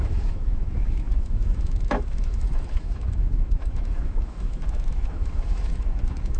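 Wind rumbling steadily on a windscreened action-camera microphone aboard a sailboat under sail, with water washing along the hull; one short knock about two seconds in.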